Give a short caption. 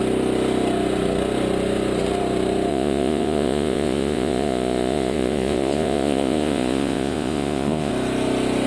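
The small gas engine of a 20-ton Powerhorse dual-split log splitter running steadily at working speed, its pitch sagging briefly a few times as it takes load from the hydraulic pump while a log is split.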